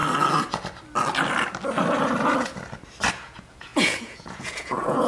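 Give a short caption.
Small dog growling in play while being roughhoused by hand, in long spells with short breaks.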